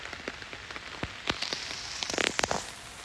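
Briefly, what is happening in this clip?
Rain pattering on window glass, a dense run of small irregular taps heard from inside a bus.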